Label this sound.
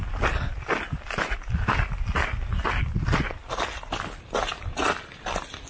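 footsteps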